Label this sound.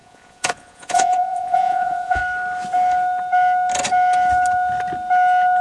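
car warning chime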